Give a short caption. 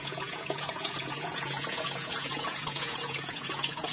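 Water pouring steadily into a koi pond, splashing and gurgling at the surface, with a low steady hum underneath.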